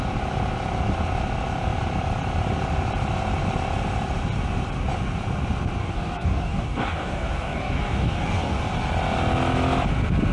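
Hyosung GT650R's V-twin engine pulling the motorcycle along at a steady speed, heard from a helmet camera with wind rush over the microphone. Near the end the revs climb for about a second, then fall away suddenly.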